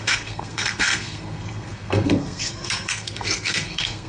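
Small hand-held pepper grinder being twisted over a pot, giving a run of dry, irregular grinding clicks.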